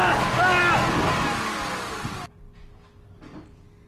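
A car accelerating with a loud engine and road noise while men yell in short repeated cries over it. The sound cuts off suddenly about two and a half seconds in.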